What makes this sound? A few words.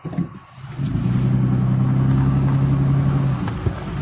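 car engine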